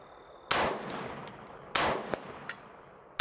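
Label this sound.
rifle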